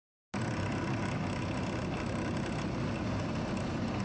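Steady engine and running noise of an armoured vehicle driving, heard from on board, cutting in suddenly about half a second in.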